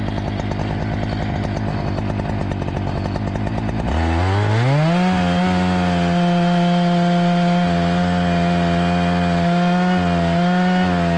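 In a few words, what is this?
chainsaw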